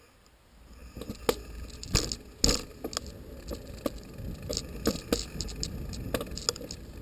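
Bicycle being ridden: a low rumble that builds about a second in, with irregular rattles and sharp knocks from the bike over the path.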